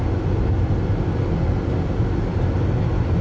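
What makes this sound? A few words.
dog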